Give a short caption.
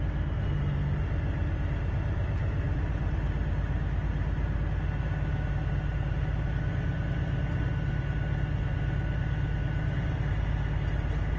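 Freightliner Classic XL diesel running through straight pipes as the truck pulls.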